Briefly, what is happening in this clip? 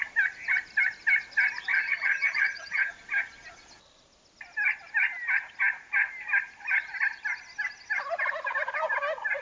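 Gould's wild turkey gobblers gobbling over and over, one gobble after another with several overlapping.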